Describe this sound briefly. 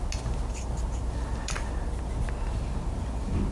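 Light clicks and taps of small metal paintball-marker internals, greased with O-rings, being handled and fitted together by hand.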